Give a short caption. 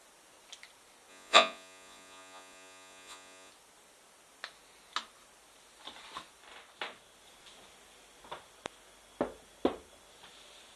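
Kitchen handling sounds: a brief pour of water into a rice cooker's inner pot.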